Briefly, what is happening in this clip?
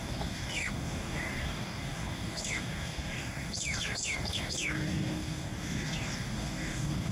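Birds chirping in a grassy field: scattered single chirps.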